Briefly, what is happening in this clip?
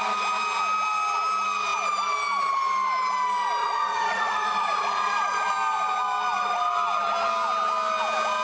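Several fire-apparatus sirens sounding at once. Slow wails sweep up and down over one another, joined by a fast yelp.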